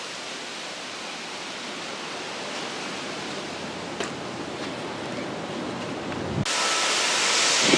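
Steady rushing of tropical-storm wind through the tree foliage. About six and a half seconds in it jumps suddenly louder and hissier.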